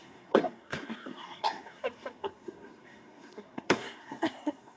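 Laughter and giggling, broken by two sharp knocks, one shortly after the start and one about three and a half seconds in, each followed by more laughter.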